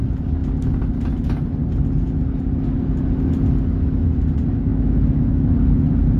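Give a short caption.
Alexander Dennis Enviro 400 Trident double-decker bus (Euro 5, Voith automatic gearbox) heard from the upper deck while travelling at speed: a steady engine drone over road rumble, with occasional rattles and clicks from the body and fittings.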